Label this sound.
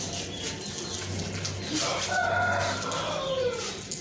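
rooster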